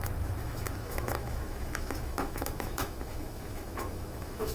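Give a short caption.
Fingers picking at the edge of a cardboard smartphone box, giving a few sharp clicks and ticks.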